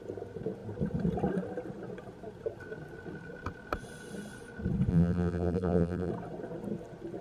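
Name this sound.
underwater bubbles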